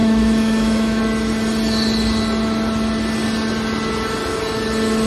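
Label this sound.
hydraulic baler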